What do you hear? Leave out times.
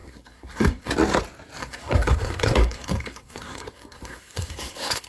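Hands opening a cardboard liquor box: paperboard flaps scraping, rustling and tearing.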